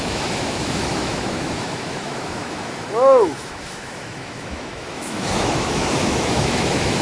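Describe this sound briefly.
Sea surf breaking on the shore with wind on the microphone, swelling and fading in two long surges.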